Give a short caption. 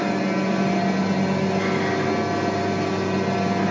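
Steady electrical mains hum from the equipment of a running hydroelectric power station, made of several constant tones, with a few faint footsteps.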